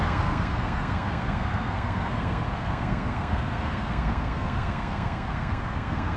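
Steady outdoor rumble of road traffic on a nearby highway, mixed with wind on the microphone.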